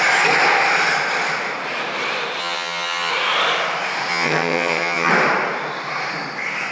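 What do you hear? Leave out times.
Radio-controlled stadium trucks running laps on a dirt track: a steady whine of their motors with tyres rushing over the dirt, pitch rising and falling with the throttle, and several sharp knocks along the way.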